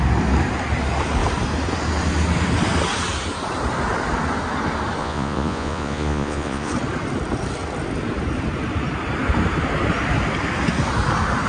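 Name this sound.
car traffic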